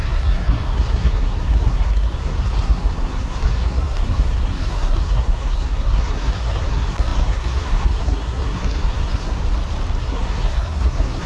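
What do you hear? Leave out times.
Steady rush of a shallow, rocky creek flowing past, with a low wind rumble on the microphone.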